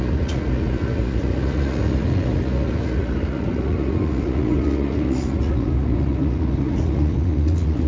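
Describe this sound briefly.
Scania K280UB city bus's rear-mounted five-cylinder diesel engine and road noise heard from inside the passenger cabin while under way. A steady low rumble runs throughout, with an engine note that rises and falls in pitch several times.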